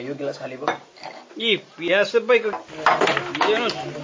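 Steel pots and bowls being handled at a kitchen stove, metal clinking against metal: one clink about a second in, then a quick run of clinks near the end, the loudest part.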